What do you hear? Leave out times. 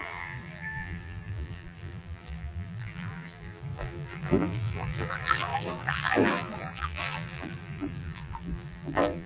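Small knocks and rustling from handling a bamboo fishing rod in a small metal boat, with light water splashes as the baited float is cast, over a steady low rumble.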